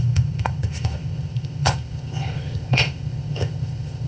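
Small metal-cased capstan motors handled and knocked together in the hands, giving a few sharp clicks, the loudest about three seconds in, over a steady low hum.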